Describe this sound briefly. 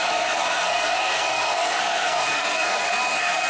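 Hand-held hair dryer running on its cool setting: a steady blowing rush with a thin, high whine that holds unchanged throughout.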